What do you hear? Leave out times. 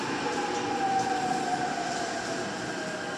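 Seoul Subway Line 5 electric train running into the station alongside the platform, with a steady rumble of wheels on rail. A whine glides slowly down in pitch as the train slows to stop, and the sound eases off gradually.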